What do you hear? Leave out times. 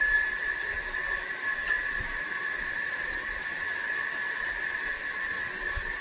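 A very long subway escalator running: a steady high-pitched whine with a fainter lower tone and a light hiss beneath.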